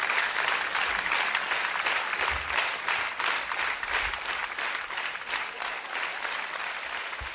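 Concert hall audience applauding, a dense clatter of many hands clapping that slowly thins and then cuts off suddenly near the end.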